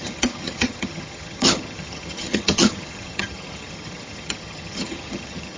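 Lock pick and tension wrench working the pin stack of an Avocet padlock: irregular small metallic clicks and taps as pins are pushed up under light tension, aiming for a false set. Two sharper clicks stand out about a second and a half and nearly three seconds in, and the clicks thin out after that.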